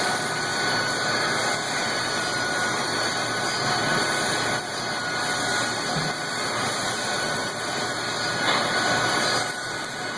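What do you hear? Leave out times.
Pneumatic drill on a robot arm running steadily as it bores holes into a foam pad.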